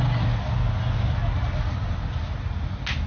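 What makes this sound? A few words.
slap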